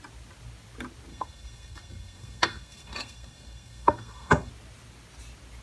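Light clicks and knocks of a wooden spinner blank and jig blocks being shifted by hand on a drill-press table: about six short taps, the three loudest between about two and four and a half seconds in, over a faint steady low hum.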